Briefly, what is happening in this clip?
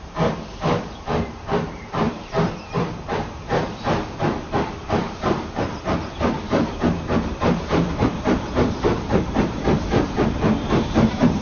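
LMS Fowler 3F 'Jinty' 0-6-0 tank steam locomotive pulling away from a stand.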